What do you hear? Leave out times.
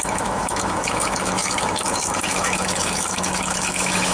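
Compressor oil draining from a refrigeration compressor's pipe stub into a plastic jug: a thin stream dribbling and dripping with many irregular small ticks.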